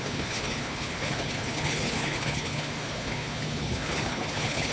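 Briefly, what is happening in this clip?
Heavy thunderstorm rain pouring steadily, with wind in the trees.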